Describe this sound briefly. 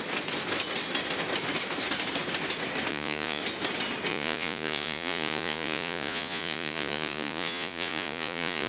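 Empty coal train rolling past.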